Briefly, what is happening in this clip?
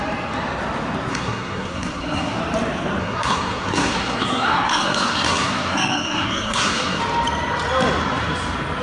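Badminton rackets hitting a shuttlecock during a doubles rally.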